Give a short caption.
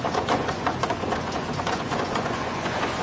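Date size-grading machine running: a steady motor hum under dense, irregular clattering as dates tumble across the turning stainless steel rollers.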